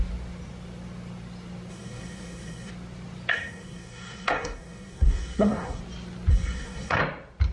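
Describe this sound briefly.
A rolling pin with wooden handles rolling out bread dough on a granite countertop.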